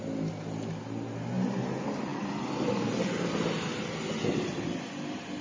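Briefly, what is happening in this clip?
Porsche 911 Carrera S (992) twin-turbo flat-six pulling away, its engine note climbing.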